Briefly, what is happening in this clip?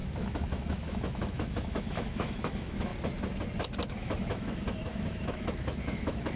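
A steady low engine-like rumble with many irregular sharp clicks and rattles over it.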